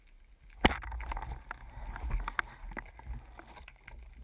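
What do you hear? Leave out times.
Underwater sound through a GoPro's waterproof housing.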